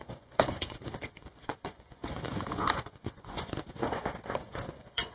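Handling noise picked up by a clip-on microphone: soft rustling with scattered short clicks.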